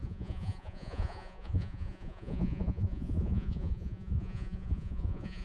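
Wind buffeting the camera microphone as a rough, irregular low rumble, growing stronger about halfway through, with water washing against the jetty rocks.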